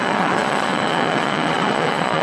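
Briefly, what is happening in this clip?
Steady, even machinery noise of a snack production line running in a factory hall, with a faint high steady whine.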